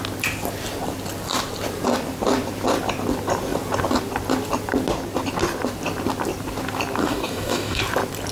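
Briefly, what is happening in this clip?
Close-miked chewing and lip-smacking of a mouthful of rice and fried fish masala, eaten by hand, with many sharp wet mouth clicks scattered throughout.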